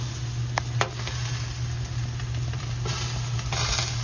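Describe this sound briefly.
T-bone steaks sizzling on a grill grate over hot charcoal, a steady hiss broken by scattered pops and crackles, with a steady low hum underneath.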